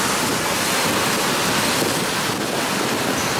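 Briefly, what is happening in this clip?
Busy city road traffic passing: a steady wash of tyre and engine noise from cars, vans and trucks.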